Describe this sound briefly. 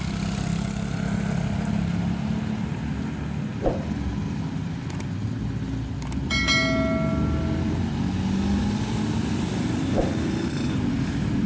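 Street traffic passing with a steady low rumble.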